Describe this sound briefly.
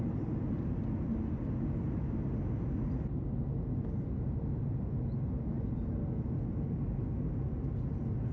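Steady low rumble of an airliner's turbofan engines and airflow heard inside the cabin at a window seat beside the wing engine.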